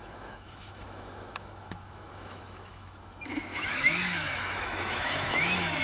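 Twin brushless electric motors with three-blade propellers on an RC flying boat start up about three and a half seconds in, a steady high whine whose pitch rises and falls as the throttle is worked while the model taxis on water. Before that it is quiet apart from two faint clicks.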